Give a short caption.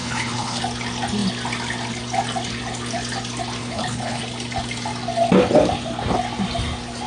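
Aquarium water circulating and gurgling, with a steady low hum underneath, typical of a running tank filter or pump.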